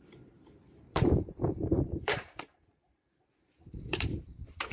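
Hatchet chopping firewood on a tree-stump chopping block: about five sharp wooden strikes, the loudest a little over two seconds in, with dull knocks of the wood between them.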